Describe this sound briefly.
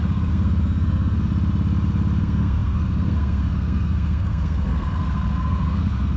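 Cruiser motorcycle engine running steadily while the bike is ridden.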